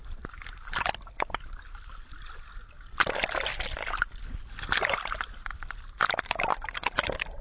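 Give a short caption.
Seawater sloshing, gurgling and splashing around a waterproof-housed action camera as it moves underwater and breaks the surface, in an irregular run of splashes. The sound is muffled through the housing.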